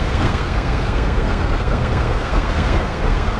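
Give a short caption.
Modenas GT128 motorcycle's small single-cylinder engine running while riding, mixed with steady wind rush on the handlebar-mounted camera's microphone.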